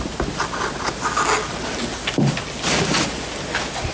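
Light handling noises: a paint cup being set down on the table and gloved hands gripping a canvas, faint rubbing and scraping with one sharp knock about two and a half seconds in.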